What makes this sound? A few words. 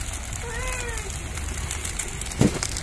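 animal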